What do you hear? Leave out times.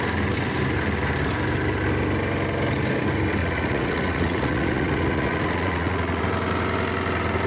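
Boat-mounted Honda GX690 V-twin four-stroke petrol engine running steadily on test.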